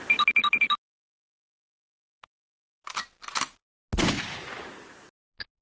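Sharp bangs with a long echoing decay: one fading out at the start, mixed with a few quick bright beeps, and another about three and a half seconds in. A pair of short clicks comes just before the second bang, and an even ticking of about four a second runs near the end.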